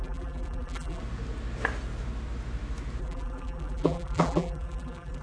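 A clear hard plastic trading-card holder handled, giving a few light clicks and then three sharp plastic clicks close together near the end, over a steady low hum.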